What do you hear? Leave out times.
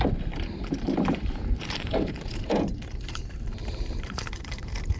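Irregular metallic clicks and rattles from a crankbait's treble hooks as a small bass is held and unhooked by hand, over a steady low rumble.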